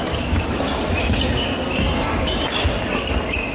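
Badminton rally sounds in a busy sports hall: sharp racket hits on shuttlecocks, some from nearby courts, and short squeaks of court shoes on the floor, over the general din of the hall.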